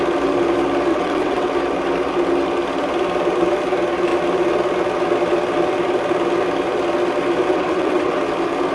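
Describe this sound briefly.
Film projector running with a steady mechanical hum.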